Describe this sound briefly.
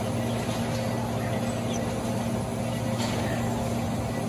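Steady hum of running workshop machinery.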